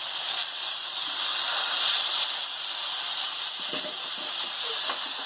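Spice-marinated chicken drumsticks sizzling in hot oil in a frying pan, a steady hiss. A few light knocks of a fork against the pan come near the end as the pieces are turned.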